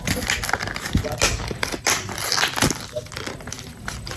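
Clear rigid plastic packaging crackling and clicking as it is handled and turned over in the hands. The crackles are irregular, with the sharpest clicks about a second and a half and two seconds in.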